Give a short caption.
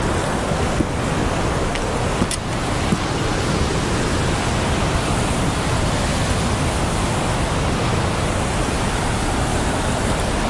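Steady rushing noise of ocean surf breaking against the rocky shore, mixed with wind buffeting the microphone.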